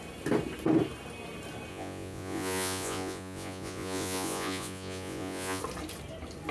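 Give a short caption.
Wooden spoon stirring and scraping a thick mix of beef liver and potatoes in an aluminium pressure cooker.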